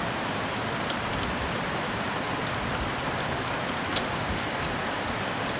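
Steady hiss with a few faint, short metal clicks about a second in, again shortly after, and near four seconds. The clicks come from a magnetic nut driver working the small retaining bolt as a live large rifle magnum primer is fitted into a muzzleloader's direct-ignition breech plug.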